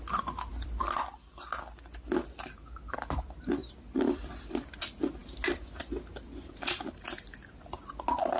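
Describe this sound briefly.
Wet chewing and biting of soft, water-soaked dark grey clay pieces.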